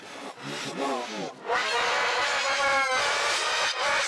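A boy's screaming voice played backwards and distorted by a pitch-shifting 'G-Major' edit effect. It gives short warbling cries at first, then from about halfway a loud, sustained, harsh scream whose pitch rises near the end.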